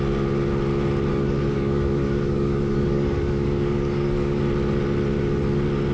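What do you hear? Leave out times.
Honda C70's small single-cylinder four-stroke engine running under way, its pitch climbing slowly as the bike gathers speed.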